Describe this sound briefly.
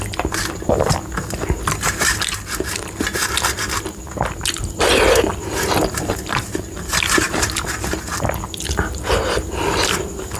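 Close-up chewing and mouth sounds of a person eating rice and dal by hand, as irregular smacks and clicks, with fingers scraping across a steel plate now and then.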